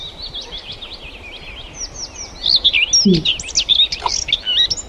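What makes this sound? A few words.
bird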